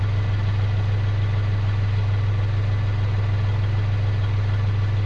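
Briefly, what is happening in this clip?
Kubota compact tractor's diesel engine idling steadily with a constant low drone.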